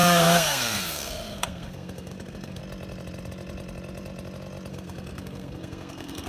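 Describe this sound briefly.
Husqvarna 562 XP two-stroke chainsaw idling with about five short revs that rise and fall.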